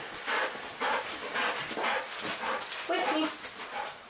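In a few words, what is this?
dog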